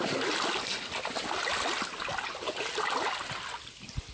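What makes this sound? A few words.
wading footsteps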